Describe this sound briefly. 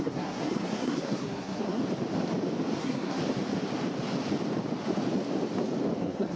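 Wind blowing on the microphone over the rush of choppy sea water around a moving boat.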